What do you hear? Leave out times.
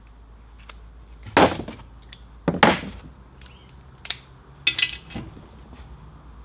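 Click-type torque wrench ratcheting and clicking in short irregular runs as bolts on a belt grinder are tightened, with light metal clinks of tools.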